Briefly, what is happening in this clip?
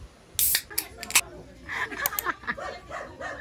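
Indistinct voices talking.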